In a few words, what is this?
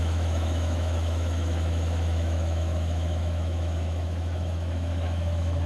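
truck engine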